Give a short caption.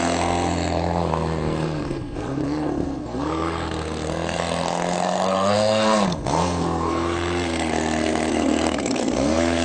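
GP123 engine of a large RC aerobatic plane running hard in flight, its pitch swinging up and down again and again as the throttle changes and the plane passes and hovers.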